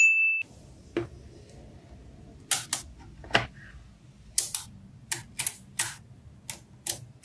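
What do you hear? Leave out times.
Small neodymium magnetic balls clicking as they snap onto each other and onto the built wall, a string of sharp irregular clicks.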